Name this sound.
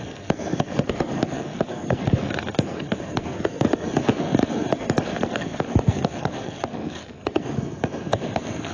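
fireworks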